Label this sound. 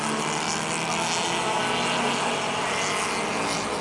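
race car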